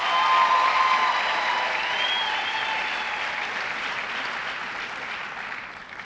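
Audience applauding, swelling about a second in and slowly dying away near the end.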